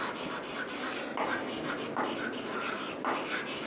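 Chalk writing on a chalkboard: faint scratching strokes, with three sharper taps of the chalk against the board spread through the middle.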